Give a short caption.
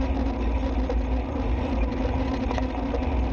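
Wind and road vibration on a handlebar-mounted camera's microphone while riding a bicycle: a loud, steady rumble with constant small rattling clicks from the mount. Road traffic passes alongside.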